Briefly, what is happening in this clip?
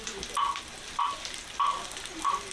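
Mung bean pancakes and egg-coated meat patties sizzling in oil on a flat griddle.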